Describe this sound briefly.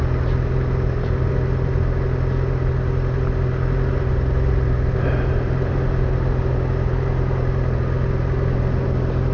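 Motorcycle engine idling steadily: a low, even hum that does not rise or fall.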